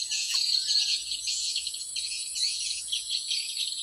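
Insects chirring in a dense, high-pitched chorus that wavers in level.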